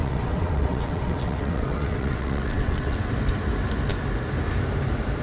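Steady low background hum with several light clicks and taps from a MacBook Air laptop being handled and its lid opened.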